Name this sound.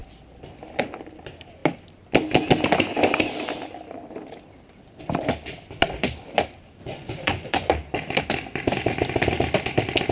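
paintball marker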